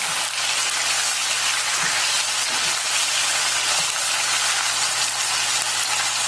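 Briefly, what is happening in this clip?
Diced pork sizzling steadily as it fries in oil in a nonstick pan, with a few light knocks from a wooden spatula stirring it.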